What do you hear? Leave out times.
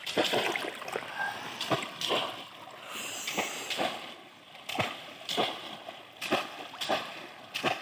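Muddy floodwater splashing as bamboo plunge-basket fish traps are slammed down into it again and again, with water sloshing around wading legs.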